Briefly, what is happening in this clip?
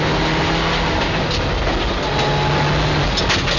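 Inside the cabin of a Mitsubishi Lancer Evolution IX rally car, its turbocharged four-cylinder engine revs hard at full stage pace. The pitch climbs and drops again and again through gear changes, with gravel stones pinging and clattering against the underbody throughout.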